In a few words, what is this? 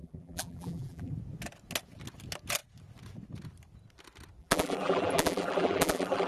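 rifle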